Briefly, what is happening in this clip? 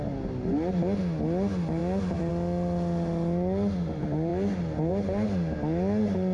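Two-stroke mountain snowmobile engine, heard from the rider's seat, revving up and down over and over while riding through powder.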